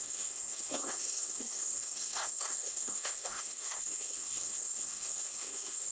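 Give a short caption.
Diced seasoned chicken frying in hot oil with garlic and onion in a nonstick pan.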